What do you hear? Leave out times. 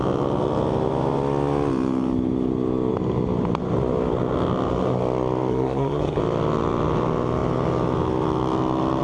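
Stomp 140 pit bike's single-cylinder four-stroke engine at race pace, heard from on board: the revs climb through the gears and drop sharply again and again as it brakes and shifts down for corners.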